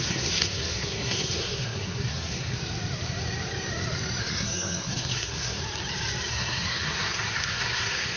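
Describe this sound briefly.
Steady wind rumble on the microphone.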